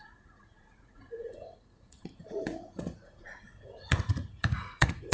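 Computer keyboard typing: a few scattered keystrokes, then a quick run of sharper key clicks about four seconds in.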